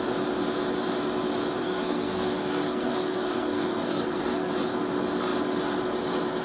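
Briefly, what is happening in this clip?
Airbrush spraying Createx Autoborne primer sealer in light coats.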